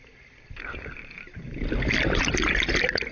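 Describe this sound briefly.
Scuba diver breathing through a regulator underwater.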